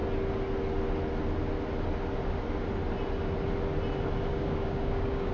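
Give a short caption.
A steady mechanical hum: a few constant pitches held unchanged over a low rumble, with no starts, stops or changes in speed.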